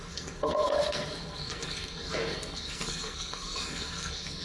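Silicone spatula stirring wet flour batter in a stainless steel bowl: soft scraping and wet sloshing, with a brief louder knock against the bowl about a second in.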